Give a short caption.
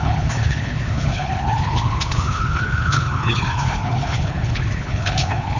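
Siren wailing.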